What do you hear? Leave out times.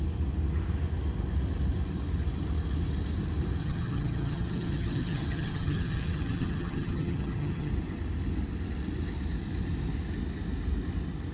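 Freight train of grain hopper wagons rolling away along the track.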